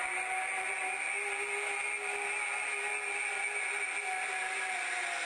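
Zipline trolley pulleys running down the cable as a rider descends: a whine that rises in pitch as the trolley picks up speed, holds steady, then dips slightly as it slows toward the end of the line, over a steady rushing hiss. It cuts off abruptly near the end.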